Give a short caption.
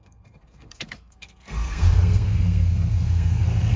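A few light clicks of the ignition key.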